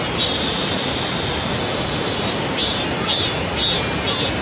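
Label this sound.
cicada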